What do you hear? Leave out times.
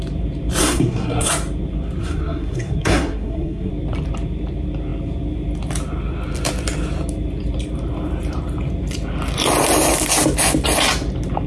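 Boiled crawfish being cracked and peeled by hand, with scattered sharp shell snaps and chewing.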